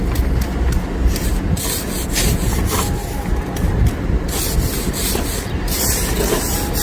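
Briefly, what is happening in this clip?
Scratchy rubbing and crackling of a small laminating roller worked over a resin-wetted fibreglass mat, in short irregular strokes over a steady low rumble.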